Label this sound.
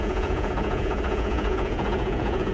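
diesel engine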